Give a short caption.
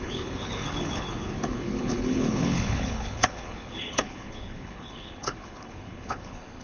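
Large tailor's shears snipping cloth.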